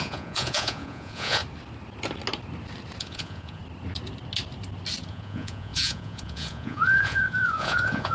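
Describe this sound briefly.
Metal tools clinking.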